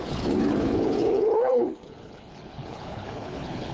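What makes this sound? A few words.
tiger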